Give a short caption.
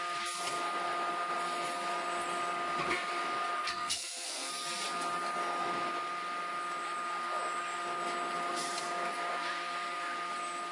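Steady machinery hum with a constant high whine from a running forging hammer and industrial robot cell.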